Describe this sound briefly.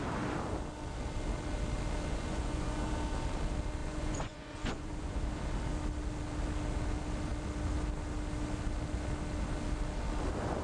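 Wind rushing over the microphone of a camera mounted on a radio-controlled model aircraft in flight, over the steady hum of its motor and propeller.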